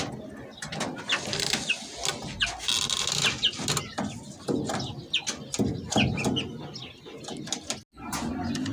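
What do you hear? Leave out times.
Young Aseel chicks moving about in wood-shaving bedding, scratching and pecking with small rustles and clicks.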